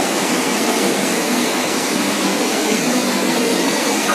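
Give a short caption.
Steady rushing background noise, like running water, with faint indistinct voices of people nearby.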